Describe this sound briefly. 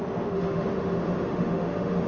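A steady mechanical hum with an even whirring hiss, unchanging throughout.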